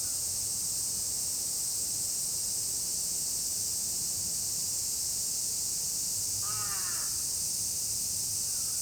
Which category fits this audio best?
Soundscapes > Urban